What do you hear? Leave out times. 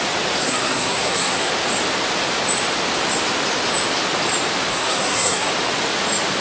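River Tay rapids rushing steadily below the bridge, a constant even roar of white water.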